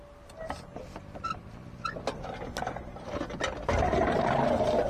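Scattered knocks and clicks, then a sudden loud bang about four seconds in and a second of heavy metallic clatter and rumble as a wing mower rolls down a metal ladder ramp off a truck bed.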